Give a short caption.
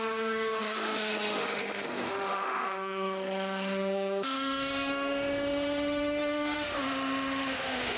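Peugeot 306 Maxi rally car's four-cylinder engine revving hard on full throttle, its pitch climbing and dropping back again and again through gear changes and lifts for corners.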